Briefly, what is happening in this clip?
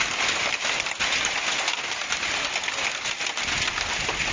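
Heavy rain mixed with hail falling: a dense, steady hiss with many small, sharp hits of hailstones landing on the ground and roofs.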